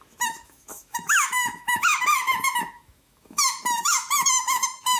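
Orange squeaky ball squeaking as a dog chews it: one squeak, then two long runs of quick squeaks with a short pause between.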